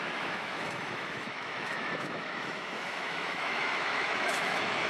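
Boeing KC-135R tanker's four CFM F108 turbofan engines running at taxi power: a steady jet rush with a high whine that grows louder near the end as the aircraft rolls closer.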